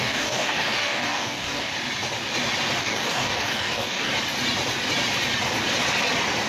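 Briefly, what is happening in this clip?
Coaches of a Humsafar Express train passing close by at speed.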